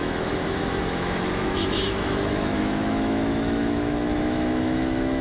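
Motorcycle engine accelerating hard, heard from the rider's seat, its pitch climbing smoothly and steadily in one gear.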